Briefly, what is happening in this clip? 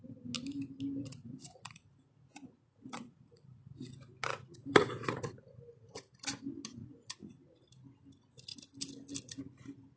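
Small clicks, taps and scrapes of a smartphone's display panel and metal mid-frame being handled and set down on a tabletop.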